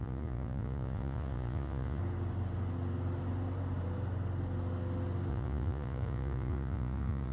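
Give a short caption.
Hitachi Zaxis 670 excavator's diesel engine running steadily under digging and swinging load, a low hum with a constant pitch.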